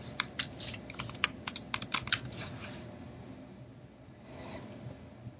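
Typing on a computer keyboard: a quick, uneven run of about a dozen keystrokes over some three seconds, entering a password. A faint rustle follows near the end.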